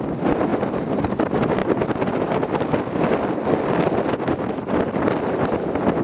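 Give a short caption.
Strong, gusty wind rushing and buffeting the microphone.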